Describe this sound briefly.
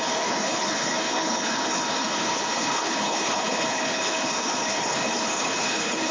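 CNC router spindle running with a steady whine, its stepper motors driving the axes, as the bit cuts into EPS foam.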